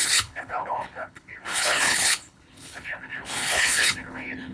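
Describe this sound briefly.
A knife blade being sharpened by hand.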